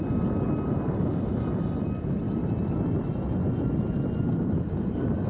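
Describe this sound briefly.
Dump truck running with a steady low engine noise and a thin, steady high whine while its powered folding cover swings shut over the tipper body.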